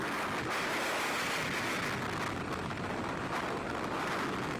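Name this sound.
freefall wind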